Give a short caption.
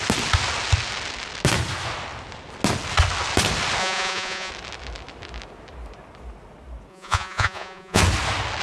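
Professional Weco fireworks display: aerial shells bursting in an irregular run of sharp bangs, often several in quick succession.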